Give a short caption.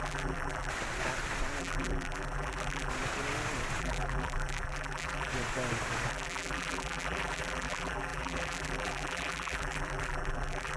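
Wind blowing across the microphone outdoors: a steady rushing noise with an uneven low rumble from gusts hitting the mic.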